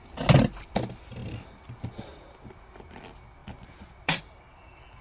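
Daystate Air Wolf MCT precharged air rifle being shot: one loud report about half a second in and a sharper, louder one about four seconds in, with small metallic clicks of cocking and loading between.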